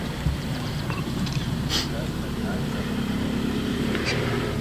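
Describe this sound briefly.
A steady low rumble, like an idling vehicle engine, with scattered sharp clicks and faint voices.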